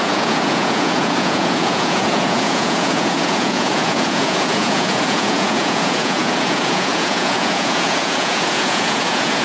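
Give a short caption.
Ocean surf on a flat sandy beach: low waves breaking and washing up the sand in a steady, unbroken rush.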